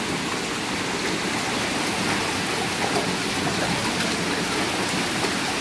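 Steady splashing and churning of water in a hatchery holding tank crowded with carp, an even, continuous hiss.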